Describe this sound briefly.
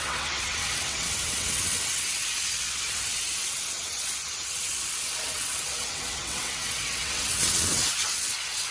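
Dry ice (CO2) blasting nozzle running continuously, a loud steady hiss of compressed air and ice pellets striking the steel undercarriage, with a low hum beneath.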